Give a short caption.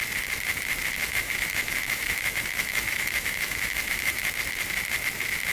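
Steady hiss with fast, continuous crackle and a high hissy edge: the surface noise of an old film soundtrack with nothing recorded on it.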